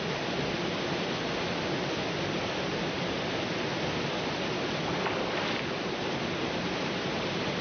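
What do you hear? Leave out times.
Steady rush of a waterfall: a constant, even roar of falling water.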